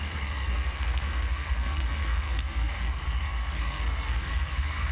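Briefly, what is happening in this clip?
Wind buffeting and road noise from a car driving at highway speed, heard by a camera mounted at the front grille.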